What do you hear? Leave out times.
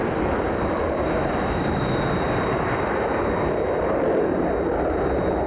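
F-15 Eagle's twin afterburning jet engines at full afterburner on takeoff.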